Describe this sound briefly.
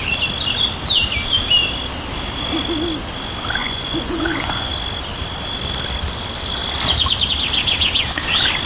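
Birds chirping and calling.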